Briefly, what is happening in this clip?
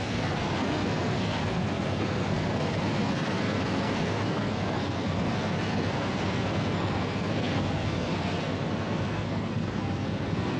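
Sea water rushing along the bow of a moving icebreaker sightseeing ship, with wind on the microphone: a steady, loud rush with a low, even hum beneath.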